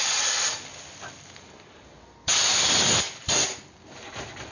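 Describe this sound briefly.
Handheld gravity-feed sandblasting gun blasting grit at a small metal part, with loud compressed-air hiss.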